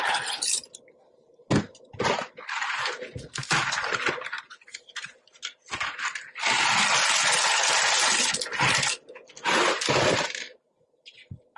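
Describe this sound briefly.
Dry penne rigate pasta pouring out of a cardboard box into a slow cooker, rattling against the box and onto each other.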